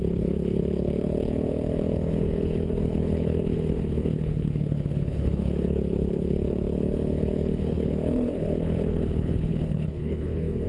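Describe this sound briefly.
Dirt bike engine running at riding speed, heard close up from the rider's helmet. Its pitch dips and climbs back a few times as the throttle is eased and reopened.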